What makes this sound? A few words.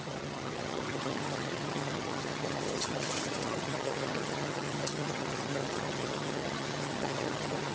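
stream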